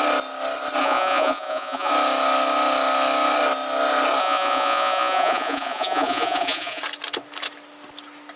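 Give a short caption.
Table saw running while cutting wood on a crosscut sled.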